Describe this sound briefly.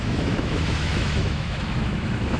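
Motorcycle engine running under way, its pitch rising several times as it pulls, with wind rushing over the microphone.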